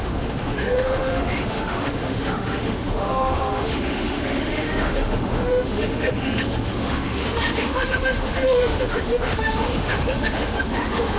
Донецька область, Украина - Беседы и пение в автобусе
Беседы в салоне и пение песен пассажирами